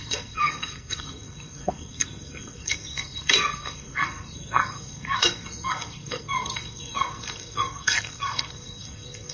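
Metal spoon and fork clinking sharply against the bowl twice while noodles are stirred, with a few lighter utensil ticks. Behind it, a bird calls in a run of short notes, about two a second.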